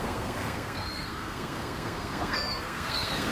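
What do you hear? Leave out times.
Ocean surf washing steadily.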